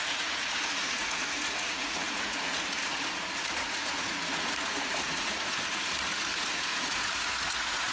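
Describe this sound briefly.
Model trains running on the layout's track: a steady running noise of wheels on the rails and small motors.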